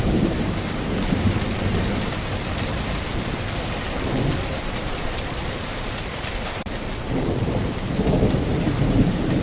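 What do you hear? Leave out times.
Steady rain with low rolls of thunder rumbling several times.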